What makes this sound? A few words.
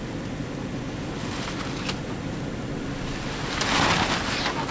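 ocean waves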